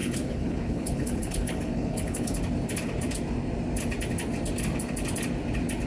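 Computer keyboard keys being typed: irregular runs of quick, sharp clicks over a steady low hum.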